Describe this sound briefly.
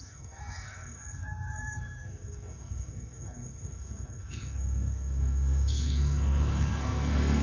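Outdoor bird calls: scattered short chirps, with fowl sounds such as a rooster crowing, over a steady high-pitched drone.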